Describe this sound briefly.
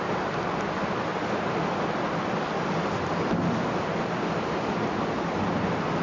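Loud, steady rushing noise of heavy rain.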